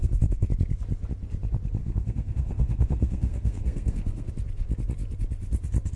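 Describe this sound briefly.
Bare hands rubbing and pressing together close against a Blue Yeti microphone: a continuous dry rub with a heavy low rumble from the closeness to the mic.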